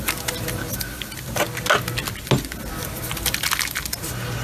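Small plastic dropper bottles of model paint clicking and knocking together as one is picked out, with two sharp knocks about two seconds in and again half a second later.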